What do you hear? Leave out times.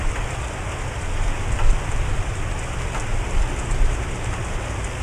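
Steady rain falling.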